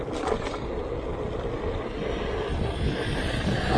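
Steady low rumble of wind on the microphone and tyre noise from a bicycle riding on tarmac. An oncoming van's engine and tyres grow louder near the end as it draws close.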